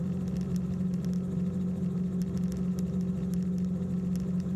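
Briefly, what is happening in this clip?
Steady drone of a small aircraft's engine in flight, a low hum that holds one pitch without change.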